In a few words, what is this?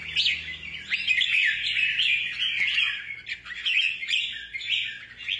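bulbul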